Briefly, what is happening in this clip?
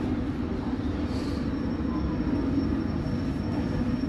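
A London Underground District line S7 Stock train carriage running along the line, heard from inside: a steady rumble of wheels and running gear.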